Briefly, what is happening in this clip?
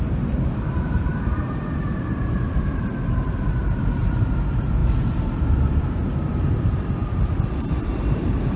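FDNY fire apparatus leaving the firehouse with its emergency lights on: a deep diesel engine rumble and passing traffic.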